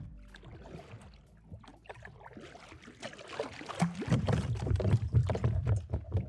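Kayak paddle strokes dipping and splashing in calm water, then from about four seconds in louder knocks and a low rumble as the paddle is laid on the plastic kayak and the fishing rod handled.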